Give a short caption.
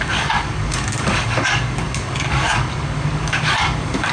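Chillies being cut for larb.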